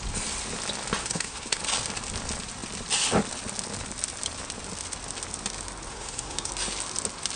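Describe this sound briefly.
Hot-smoked herring kippers sizzling and crackling on the hot wire grill of a smoker: a steady hiss dotted with many small pops.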